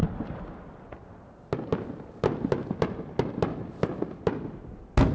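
Large 12-inch (300 mm) aerial firework shells fired in pairs, going off as a run of sharp bangs. There is one bang early, then several a second from about one and a half seconds in, each trailing off. Two loudest booms follow close together near the end.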